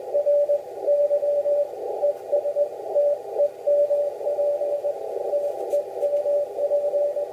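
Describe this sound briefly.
Morse code (CW) coming in on a ham radio transceiver: a steady mid-pitched beep keyed on and off in dots and dashes, over band hiss narrowed by the receiver's CW filter. It is the other station's signal being copied down, not the operator's own keying.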